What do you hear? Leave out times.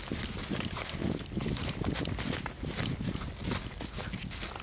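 Fast footsteps crashing through forest undergrowth.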